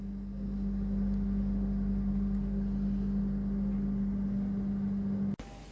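Steady low hum of the stopped passenger train's machinery over a low rumble. It cuts off abruptly near the end, leaving a quieter hiss.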